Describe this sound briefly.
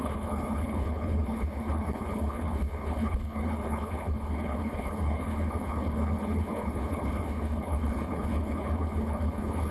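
Loud, steady wind rush on a bike-mounted camera's microphone from the air flowing past a road bike descending at speed, heaviest in the low rumble.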